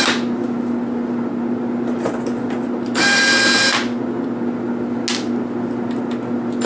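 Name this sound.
power screwdriver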